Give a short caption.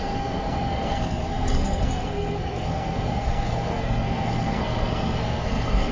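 MAN NG 263 articulated city bus running under way, its six-cylinder diesel engine droning with a thin whine that rises in pitch as it pulls.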